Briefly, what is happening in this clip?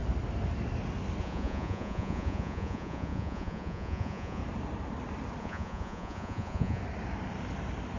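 Steady road traffic on a busy multi-lane city street: cars and buses passing as a continuous rumble.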